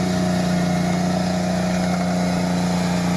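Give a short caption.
Engine of a modified Toyota 4Runner on GAZ-66 axles running steadily under load as it crawls up a steep sandy bank out of a creek, the engine note rising a little in pitch a couple of times.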